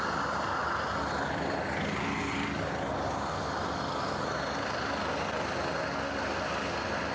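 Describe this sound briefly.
Helicopter's rotor and engines running loud and steady at close range as it comes down and sets onto a ship's deck.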